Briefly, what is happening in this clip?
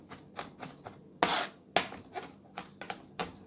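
Chef's knife mincing garlic cloves on a plastic cutting board.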